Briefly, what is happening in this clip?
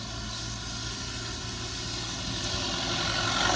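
Farm machinery engine running steadily.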